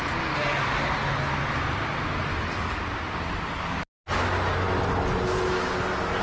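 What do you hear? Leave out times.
Street traffic noise: vehicles passing and a motor vehicle engine running close by with a low, steady hum.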